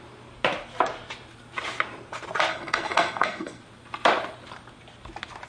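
Irregular sharp clicks and light knocks of plastic and metal as a timing belt cover is worked off the front of a Toyota 3S-GE engine by hand, about a dozen taps in uneven clusters.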